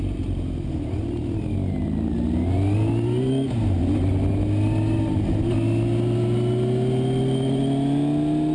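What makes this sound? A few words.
motorcycle engine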